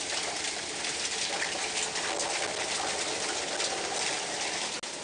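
Plastic film washing line running: the paddles of the washing tank turn through the shredded film. The result is a loud, steady mechanical clatter made of dense rattling, and it drops out for an instant near the end.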